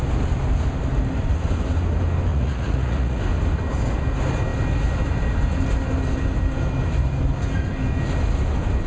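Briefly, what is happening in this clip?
Freight train of auto rack cars rolling past: a steady, loud rumble of steel wheels on the rails. A pitched whine comes and goes a few times.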